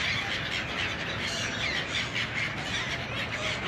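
A flock of gulls calling all at once: many short, overlapping squeals and cries, over a steady low rumble.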